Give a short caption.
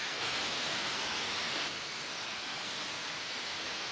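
Loud, steady static-like hiss covering everything.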